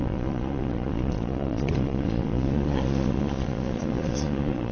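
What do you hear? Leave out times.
Steady road and engine noise of a car driving on a paved highway, heard from inside the moving car.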